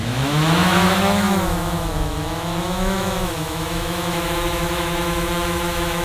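DJI Mavic Pro Platinum quadcopter's motors and low-noise propellers spinning up from rest with a rising hum, wavering in pitch as it lifts off and climbs, then settling into a steady hover hum.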